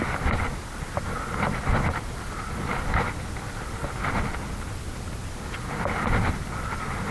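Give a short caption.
Popping for giant trevally from a boat.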